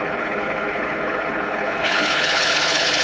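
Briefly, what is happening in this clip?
End mill on a Kompas VF45GS CNC milling machine cutting the edge of a steel plate: the spindle runs with a steady hum.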